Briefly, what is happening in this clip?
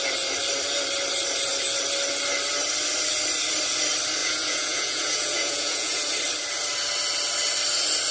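A power tool running continuously: a motor whine that wavers slightly in pitch over a steady hiss.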